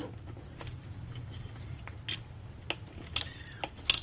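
Scattered, irregular light clicks and ticks of a thin steel wire being handled and pushed into a 3D-printed plastic lure turner, the sharpest about four seconds in, over a low steady hum.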